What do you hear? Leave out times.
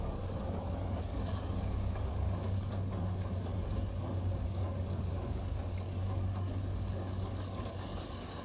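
CNH sugarcane harvester at work, its engine and cutting gear running with a steady low hum and no letup.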